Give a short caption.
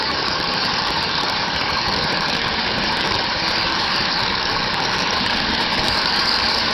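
Marx electric toy train running around the layout, heard from a camera riding aboard: a loud, steady running noise of its electric motor and metal wheels on the metal track.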